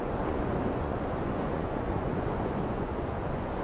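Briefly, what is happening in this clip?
Ocean surf breaking and washing up the beach.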